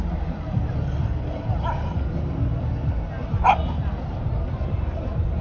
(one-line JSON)
{"title": "molo Audace, Trieste, Italy - weekend ambience, competing electroacoustics", "date": "2013-09-08 01:00:00", "description": "weekend ambience at Molo Audace, Trieste. two soundsystems, Tango and Techno, competing.\n(SD702, AT BP4025)", "latitude": "45.65", "longitude": "13.77", "altitude": "14", "timezone": "Europe/Rome"}